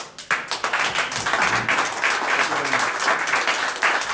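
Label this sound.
applause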